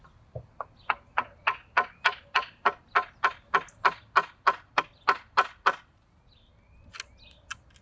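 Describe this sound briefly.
A wooden baton tapping the spine of a fixed-blade knife, driving the blade into a peeled wooden stick.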